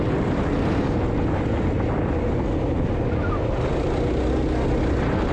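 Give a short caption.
Motorbike running at road speed, with a steady drone and heavy wind rush on the rider-mounted microphone.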